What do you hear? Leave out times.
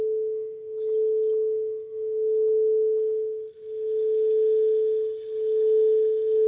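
Singing bowl sustaining one steady pure tone.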